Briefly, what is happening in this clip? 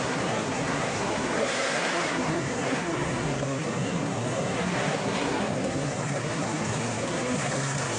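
Engines of several small winged dirt-track race cars running laps together, loud and unbroken, with no let-up as the pack circulates.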